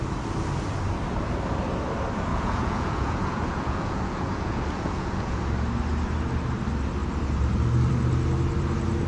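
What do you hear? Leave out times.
City street traffic.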